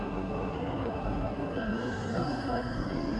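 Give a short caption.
Driverless metro train running underway, its steady rumble heard from inside the car.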